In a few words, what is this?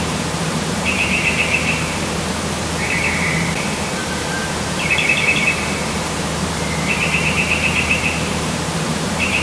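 animal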